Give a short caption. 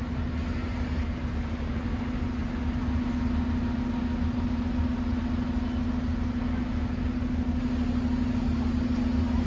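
City street traffic: a steady low rumble of road vehicles.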